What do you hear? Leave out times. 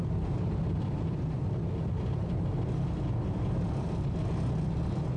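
MV Argyll Flyer fast passenger ferry's engines running with a steady low drone as she comes in slowly to the pier, heard from the open upper deck.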